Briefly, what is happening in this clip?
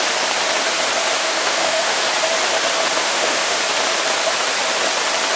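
Steady hiss of pool water heard through a camera submerged at the bottom of a swimming pool.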